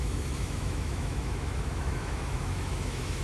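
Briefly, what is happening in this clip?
Steady low rumble of wind and breaking sea around the open deck of a bulk carrier underway, with waves breaking against the ship's side and spray washing over the deck.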